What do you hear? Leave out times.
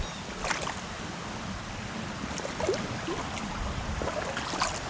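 Shallow stream water running and rippling, with scattered short splashes throughout.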